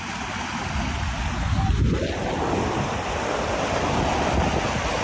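Waves splashing and washing against shoreline rocks, with wind buffeting the microphone; the loudest splash comes about one and a half seconds in.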